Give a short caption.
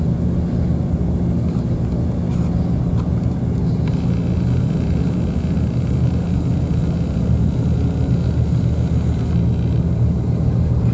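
Steady low droning rumble with a hum, like a distant motor, holding at an even level.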